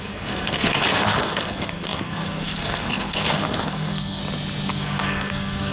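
Skis sliding and scraping over packed snow during a downhill run, with louder scraping surges about half a second in and again around two and a half seconds in, a few sharp clicks, and the noise swelling again near the end.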